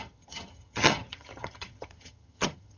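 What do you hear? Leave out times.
Keys rattling in a front-door lock and the door being opened.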